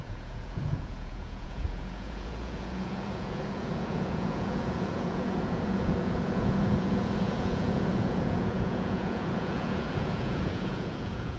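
Mitsubishi Pajero engine driving up a rough off-road track. Its hum swells over the middle of the stretch and eases near the end, with wind noise on the microphone.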